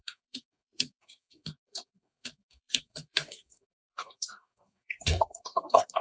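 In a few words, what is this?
clicks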